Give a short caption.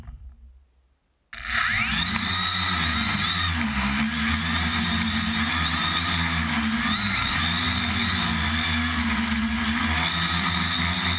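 Quadcopter motors and propellers heard through the onboard camera's microphone.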